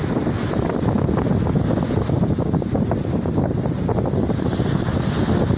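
Sea waves breaking and foam washing up a sandy beach, heavily overlaid by wind buffeting the microphone as a steady low rumble with crackles.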